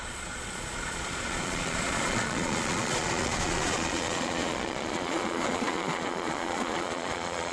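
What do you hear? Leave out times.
DBR-class V8 diesel locomotive hauling a passenger train, loud engine and rail rumble building as it approaches.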